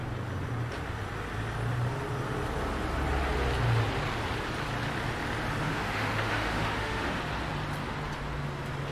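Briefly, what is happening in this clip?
Street traffic on a wet road.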